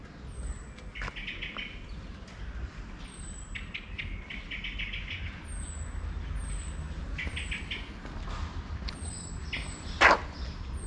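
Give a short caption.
Songbirds calling.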